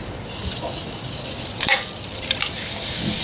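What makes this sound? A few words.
banknotes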